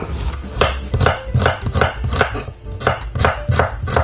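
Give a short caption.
Chef's knife slicing an onion on a wooden cutting board.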